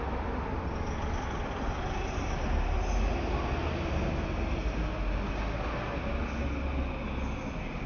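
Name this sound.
traffic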